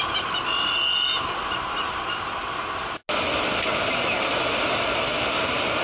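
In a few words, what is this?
animal calls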